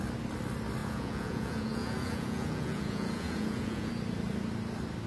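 Motorbike and car engines running in slow traffic: a steady engine hum over an even hiss.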